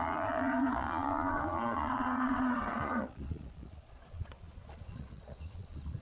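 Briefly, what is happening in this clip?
Cattle mooing.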